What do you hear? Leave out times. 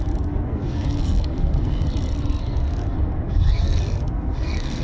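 Wind noise buffeting the microphone, with a steady high hiss and an occasional light knock.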